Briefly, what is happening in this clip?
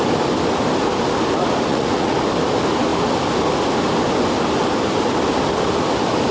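Steady rush of the Silver Fork of the American River flowing through a granite canyon.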